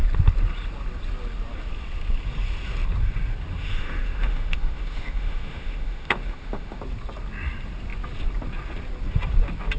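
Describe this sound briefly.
Low rumble of wind and water around a small sailboat, with scattered light clicks of a line and deck fittings being handled at the bow, and one sharper click late on.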